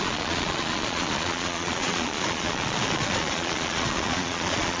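Small waterfall pouring into a river pool: a steady, even rush of falling water.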